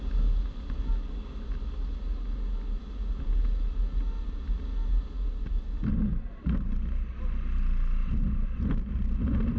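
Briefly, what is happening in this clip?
Steady rush of airflow over a G103 Twin Astir glider's canopy on final approach.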